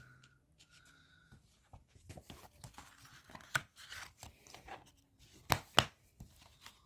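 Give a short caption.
Hands handling a plastic DVD case: scattered clicks and rustling.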